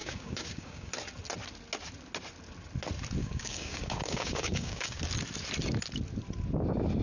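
Irregular sharp clicks and crunches of ice and frozen snow, with heavier crunches about halfway through and again about a second before the end.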